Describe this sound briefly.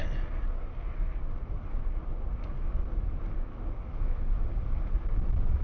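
Wind buffeting the bike-mounted camera's microphone while riding, a loud, steady low rumble.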